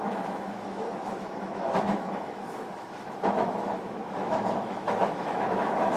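Running noise inside a JR Kyushu 305 series electric motor car: a steady rumble of steel wheels on rail under a low steady hum, with the knock of wheels over rail joints several times.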